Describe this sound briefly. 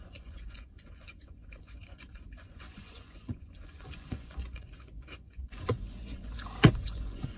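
Chewing and small clicks of chopsticks against a plastic sushi container inside a car, over a low rumble.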